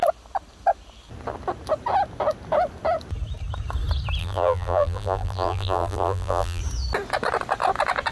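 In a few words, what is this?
squirrel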